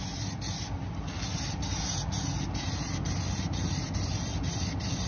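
Aerosol spray can hissing as it sprays a protective coating, in steady spurts broken by several short pauses, the longest about a second in.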